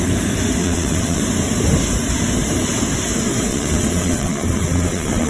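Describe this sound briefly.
Qantas Airbus A380's Rolls-Royce Trent 900 jet engines running at taxi power close by, a loud steady rushing noise.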